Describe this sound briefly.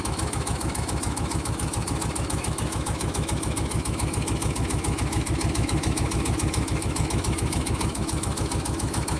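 A small wooden fishing boat's inboard engine running steadily, with a fast, even beat of firing strokes.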